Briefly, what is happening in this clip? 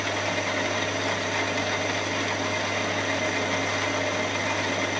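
Milling machine spindle running, with a small end mill cutting an aluminium cylinder block.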